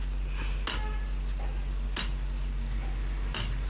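Three sharp metallic clinks about 1.3 s apart, as a motorcycle front-fork tube and the steel T-handle rod inside it knock together, over a steady low hum.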